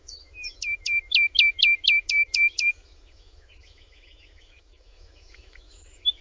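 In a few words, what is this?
bird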